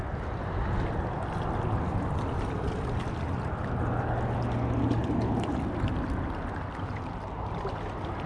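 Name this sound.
wind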